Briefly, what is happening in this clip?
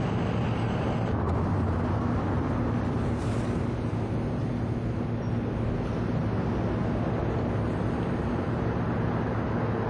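Street traffic going by.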